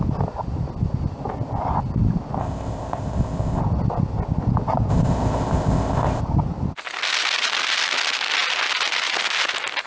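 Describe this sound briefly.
Knife chopping a green bell pepper on a plastic plate resting on a wooden stump.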